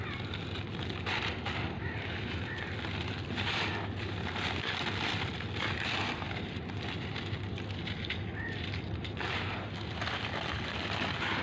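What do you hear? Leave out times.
Hands crumbling dry lumps of reused cement and letting the powder pour onto a plastic sheet.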